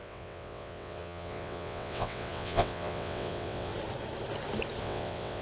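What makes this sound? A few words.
water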